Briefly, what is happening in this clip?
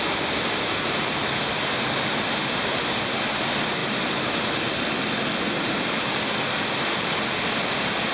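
Underground stream rushing and falling down a waterfall in a cave, a steady loud rush of water.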